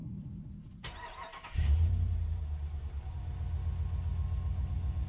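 2019 Ram 1500's 5.7 L Hemi V8 on its stock exhaust, cold started: about a second in the starter cranks briefly, the engine catches with a loud flare near the two-second mark, then settles into a steady idle.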